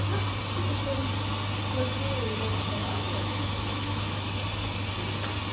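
Steady low hum with an even hiss, and a faint voice in the background.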